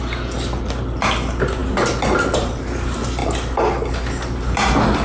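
Scattered light clicks and knocks of tableware, utensils against plates or bowls during a meal, about five separate strikes, the loudest near the end.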